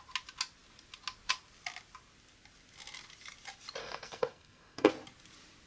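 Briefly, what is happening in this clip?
Hands handling an LED ring light and its tripod stand: clicks, knocks and rattles in a series of short bursts, with scattered single ticks between them.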